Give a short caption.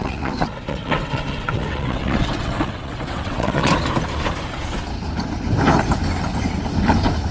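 Land Rover Discovery's engine running at low revs as it crawls slowly over loose rock, with rocks knocking and crunching under the tyres several times.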